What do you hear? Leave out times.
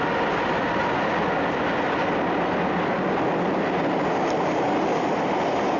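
Kyiv Metro train running, heard from inside the carriage: a steady, loud rumble and rush of wheels on rails that holds at an even level throughout.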